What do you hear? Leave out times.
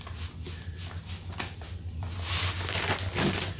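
Salt poured from a bag onto prawns in a plastic container, in several short grainy pours, with the bag rustling and a gloved hand scooping salt.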